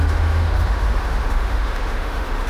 all the mornings of the ... - feb 27 2013 wed
Maribor, Slovenia, 27 February 2013, 10:56